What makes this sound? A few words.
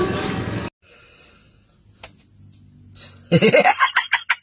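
laughter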